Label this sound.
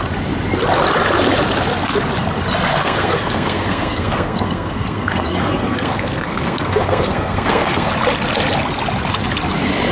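water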